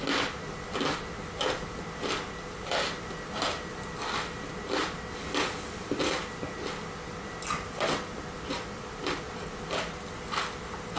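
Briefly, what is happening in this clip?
Mouthful of four wasabi-coated peanuts being chewed with the mouth closed.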